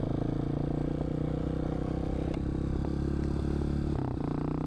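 Honda CRF230F dirt bike's single-cylinder four-stroke engine running at low, steady throttle while being ridden, heard from on the bike; the engine note changes briefly about four seconds in.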